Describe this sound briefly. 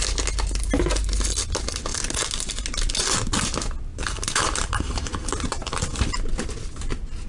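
A baseball-card pack's wrapper being torn open and crinkled by hand.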